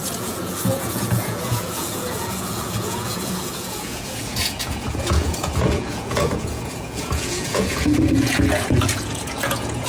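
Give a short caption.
Tap water running at a sink while a 15-litre stainless steel cookpot and its lid are washed, with scattered metal clinks and clanks.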